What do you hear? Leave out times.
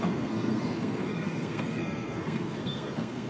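Miniature railway passenger carriages rolling past on the track, with a steady rumble of wheels on rail.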